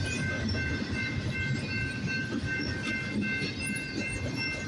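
Freight train cars rolling past on the rails: a steady low rumble with irregular wheel clacks and knocks, and steady high-pitched ringing tones over it.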